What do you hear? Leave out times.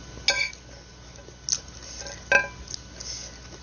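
Close-up eating sounds: chewing, with a metal spoon clinking against a soup bowl and plate in scattered sharp clicks.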